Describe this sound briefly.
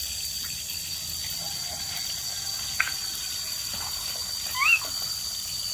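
Water gushing steadily from an above-ground pool's drain spout onto wet ground as the pool is emptied.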